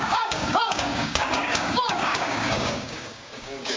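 Kicks and punches smacking into handheld striking pads in a quick series over the first two or three seconds, with short sharp shouts between the strikes.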